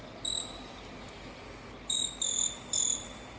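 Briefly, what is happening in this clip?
Short-tailed pygmy-tyrant (caçula) calling: short, high, insect-like chirps in quick runs of two to five notes, repeated with brief pauses.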